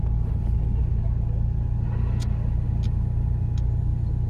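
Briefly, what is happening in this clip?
Steady low rumble of a car being driven.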